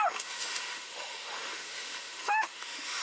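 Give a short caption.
Small long-haired dog barking inside a car: about five short, high-pitched barks, two close together early.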